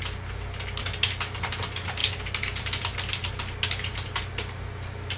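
Typing on a computer keyboard: a quick, irregular run of key clicks, over a faint steady low hum.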